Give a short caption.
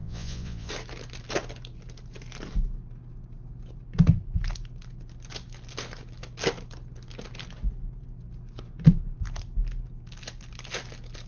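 Plastic trading-card pack wrappers on Prizm basketball packs crinkling and tearing as they are opened by hand one after another, with cards handled in between.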